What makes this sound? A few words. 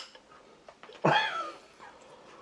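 chopsticks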